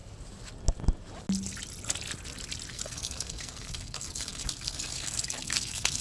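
Two sharp knocks as palmyra palm fruits are set down on a concrete slab, then water running from a hose and splashing over a palm fruit rubbed in the hands and onto the concrete.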